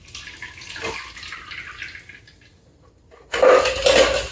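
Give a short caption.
A shaken cocktail poured from a metal shaker through a fine-mesh strainer into a coupe glass: a soft trickle of liquid in three spells.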